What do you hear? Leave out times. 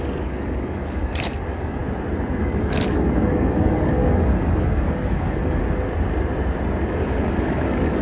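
Jet airliner passing low overhead: its engine noise swells.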